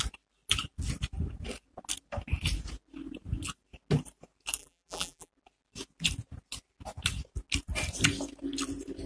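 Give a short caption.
Close-up mouth sounds of a person eating rice and dal with fried onion pakora: chewing, crunching and wet smacking clicks, irregular and continuous, with brief silences between.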